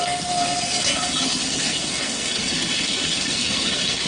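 Pork pieces sizzling steadily in sunflower oil in a kazan as a metal slotted spoon stirs them, with a light knock of the spoon on the pot about a second in. A faint steady tone sounds through the first second.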